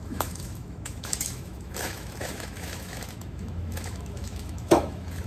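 Newly lit wood campfire crackling, with scattered sharp snaps, the loudest two near the end. Mixed in is the crinkle of a plastic bag of marshmallows being handled.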